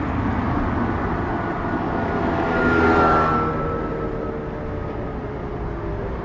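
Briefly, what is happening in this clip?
Road traffic on a city street: cars and other motor vehicles driving past one after another, each swelling and fading.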